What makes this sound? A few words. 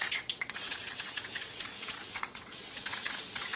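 spray paint can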